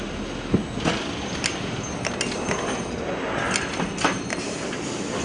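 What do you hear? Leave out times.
Automatic film-wrapping bundling machine running, with a steady mechanical din from its conveyors and drives and frequent sharp clacks and knocks on top.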